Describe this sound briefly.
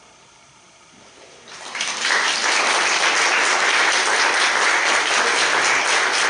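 Audience applauding in a church.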